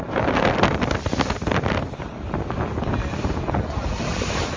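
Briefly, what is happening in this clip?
Wind buffeting the microphone on the deck of a moving boat, mixed with the rush of water along the hull.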